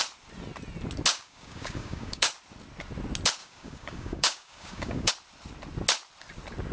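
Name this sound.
handgun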